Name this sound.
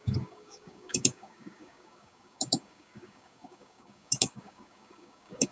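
computer clicks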